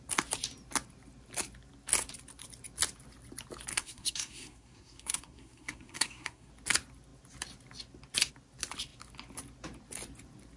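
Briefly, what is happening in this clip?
Serama bantam roosters pecking at and tearing napa cabbage leaves.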